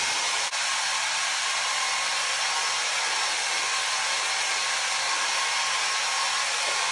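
Hair dryer running steadily, blowing to dry freshly airbrushed paint: a continuous hiss with a faint whine, switching off near the end.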